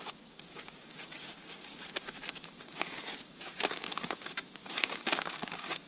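Aluminium foil crinkling and rustling as a foil packet is unfolded and pulled open by hand: irregular sharp crackles, busiest from about the middle on.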